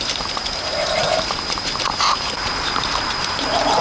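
White domestic geese nibbling grain off the ground: many small, quiet clicks of their bills in the feed, with a soft low goose murmur about a second in and a sharper, louder sound just past the middle.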